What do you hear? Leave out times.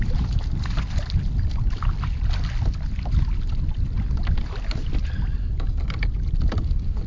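Steady low wind noise on the microphone, with small waves lapping and slapping against a plastic kayak hull on choppy water, and scattered light knocks and splashes throughout.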